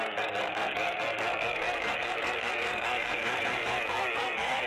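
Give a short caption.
Two-stroke chainsaw running at high revs under load.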